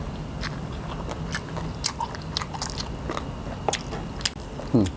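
Close-up eating: slurping and chewing spicy rice noodles and crispy squid tentacles, with many short wet mouth clicks and crunches. Near the end comes a brief vocal sound that drops in pitch.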